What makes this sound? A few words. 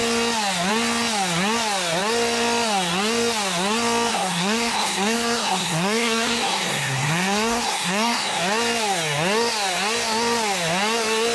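chainsaw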